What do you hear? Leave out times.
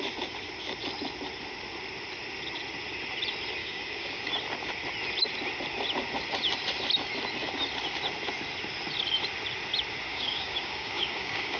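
Outdoor bush ambience: a steady insect drone under many short bird chirps.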